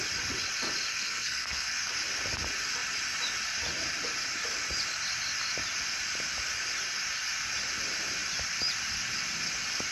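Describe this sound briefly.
A steady, dense, high-pitched chorus of insects, unbroken, with a few faint taps scattered through it.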